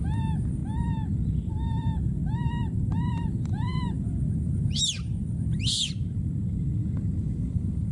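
Baby macaque calling: a run of short, arched coo calls, about two a second. These are followed by two loud, high-pitched screams about a second apart. A steady low background rush runs underneath.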